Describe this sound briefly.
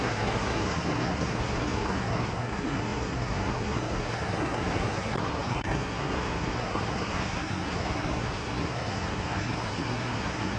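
Loud, steady rush of a waterfall.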